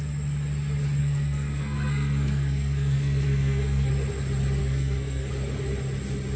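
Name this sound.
vehicle engine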